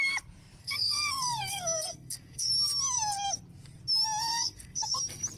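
Young Rottweiler crying in a series of long, high-pitched whines that fall in pitch, three main cries with short gaps, while held down for an injection: distress and fear at being restrained and injected.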